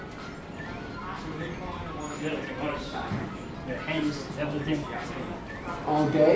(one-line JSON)
{"title": "University of Colorado Boulder, Regent Drive, Boulder, CO, USA - Game room and Bowling room", "date": "2013-02-01 17:00:00", "description": "There are many different sound in here", "latitude": "40.01", "longitude": "-105.27", "altitude": "1660", "timezone": "America/Denver"}